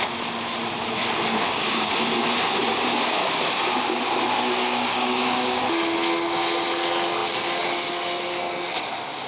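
A 33 kW outboard motor running at planing speed under a steady rush of wind and water; its tone steps higher about five and a half seconds in.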